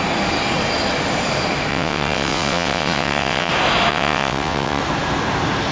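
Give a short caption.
Airbus A319 jet engines running as the airliner taxis: a steady rushing noise with a faint whine.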